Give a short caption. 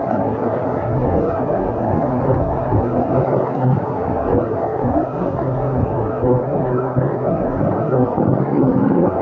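Outdoor street ambience: a steady low rumble of vehicle traffic with a faint engine hum.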